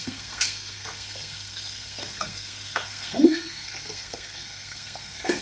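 Fat sizzling steadily in a frying pan, with a few sharp knocks and clatters as chopped carrots are tipped from a ceramic bowl into a metal roasting tin.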